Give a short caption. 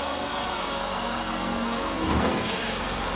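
Electric drill boring pilot holes through the car's sheet-metal hood.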